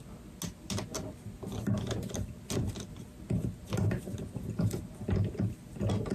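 Light irregular clicks and taps, about two a second, of a 5/16 nut driver being turned and regripped as it snugs up the fuel bowl screws on a Holley 4150 carburetor.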